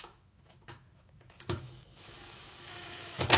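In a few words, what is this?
impact driver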